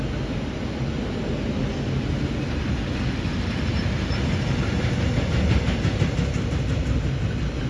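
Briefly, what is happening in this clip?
Freight train passing close by: a continuous rumble of wagons with wheels clicking over the rail joints, swelling and easing several times.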